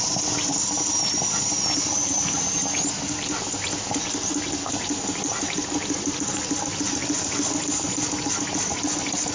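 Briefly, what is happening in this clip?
Bassett-Lowke toy live-steam donkey engine running: the small cylinder chuffs in a fast, even rhythm under a steady hiss of steam, with a wet sputter.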